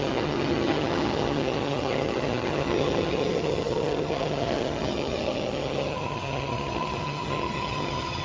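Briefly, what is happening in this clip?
R142A subway train pulling into an underground station: the rumble of its wheels on the rails grows louder as it runs in alongside the platform.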